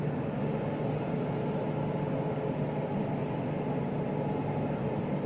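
Zephir LOK 20.300 road-rail shunter's engine running steadily as it slowly hauls a rake of coaches: an even hum with a faint steady whine.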